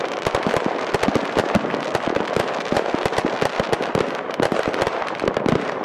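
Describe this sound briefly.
Dense, continuous barrage of fireworks, with rapid bangs and crackling from many going off at once. A few falling whistles sound over it.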